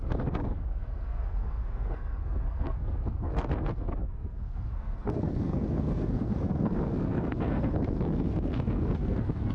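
Wind buffeting the microphone from a moving car, over a steady low road rumble. It grows louder and rougher about five and a half seconds in, and a few short knocks come earlier.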